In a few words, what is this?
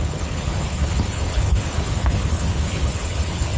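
insects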